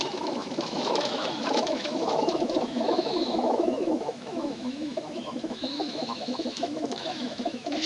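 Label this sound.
pigeon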